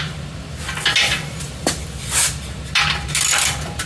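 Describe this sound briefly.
Metal hand tools and bicycle hardware clinking and clacking as they are handled, in scattered single knocks and short clusters.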